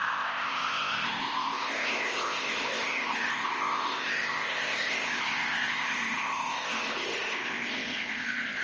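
A Dodge coupe doing a burnout. Its rear tyres squeal continuously as they spin in smoke, while the engine is held at high revs, its pitch climbing early on and then wavering up and down.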